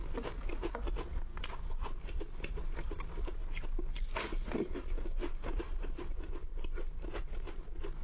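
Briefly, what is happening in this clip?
Crisp layered wafer bars being bitten and chewed: crunching bites with crackling chewing between them, a few sharper crunches standing out.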